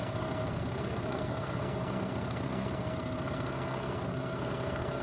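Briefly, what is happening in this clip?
Gladiator 9.8 hp outboard motor running steadily.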